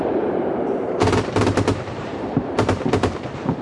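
Gepard 1A2 anti-aircraft tank's twin 35 mm autocannons firing two short rapid bursts, one about a second in and another about three seconds in, over a continuous rumble of echo from the firing.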